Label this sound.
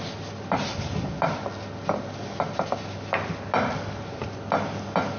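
dishes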